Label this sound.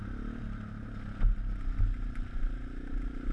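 pit bike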